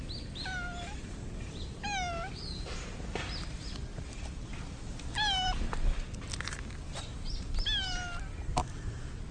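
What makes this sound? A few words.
cat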